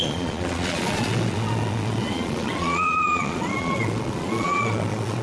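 Infant macaque crying: two short squeaks near the start, then a string of short, high, slightly arching cries, the loudest about three seconds in.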